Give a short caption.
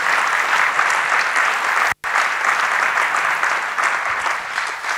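Audience applauding.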